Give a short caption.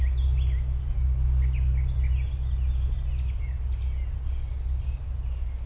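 Steady low rumble, with many short high bird chirps scattered through it and a faint steady high tone above.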